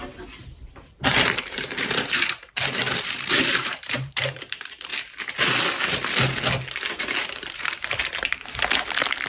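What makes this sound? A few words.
plastic bag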